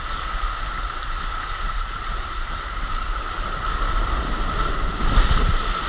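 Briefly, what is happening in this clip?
Steady rush of water along a water slide during a ride, with a heavy low rumble on the microphone.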